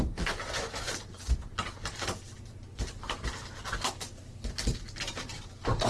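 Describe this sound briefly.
Handling of a trading-card box and foil packs: scattered clicks and knocks of cardboard and packs being set down, with a couple of louder knocks.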